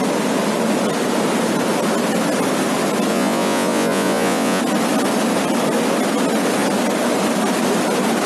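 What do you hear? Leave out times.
Muddy, swollen stream rushing over rocks in rapids: a steady, even rush of water.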